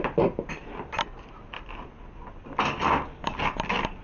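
Handling noise of a camera held right against the microphone: scattered sharp clicks and rustles, with a loud click about a second in, a burst of rustling about three seconds in, and a quick run of clicks near the end.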